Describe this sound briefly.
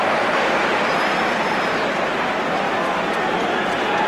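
Football stadium crowd: a steady din of many voices.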